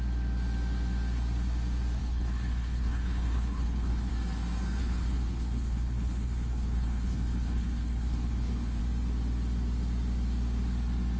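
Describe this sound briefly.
Kubota LX2610 compact tractor's diesel engine running steadily while the loader grapple handles brush.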